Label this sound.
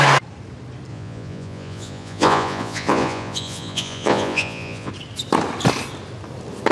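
tennis rally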